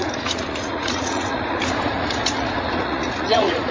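Military vehicle driving fast over rough, muddy ground, heard from inside the cab: steady engine and road noise with scattered knocks.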